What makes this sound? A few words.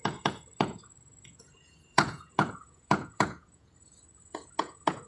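trowel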